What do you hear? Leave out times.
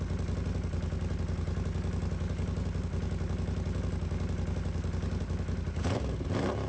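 Can-Am Renegade ATV's V-twin engine idling through a Big Gun EVO U Series exhaust.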